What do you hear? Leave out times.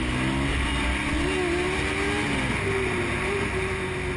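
Sport motorcycle engine revving up and down through the gears as the bike accelerates, with wind rushing over the helmet microphone. The engine note rises and falls several times and the wind gets louder.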